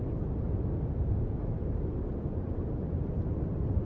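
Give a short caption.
Steady low rumbling noise, even and unchanging, with no tones or rhythm: the masking noise bed of a subliminal track.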